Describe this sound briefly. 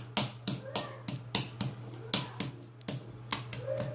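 Hard-boiled egg pressed and rolled on a cutting board.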